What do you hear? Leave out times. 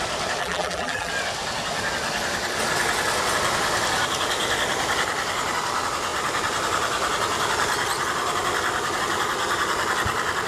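G-scale model trains running on outdoor garden track, their small motors and wheels going steadily, with background chatter from people nearby.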